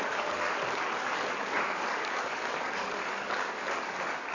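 A crowd applauding: a dense patter of many hands clapping that slowly gets quieter.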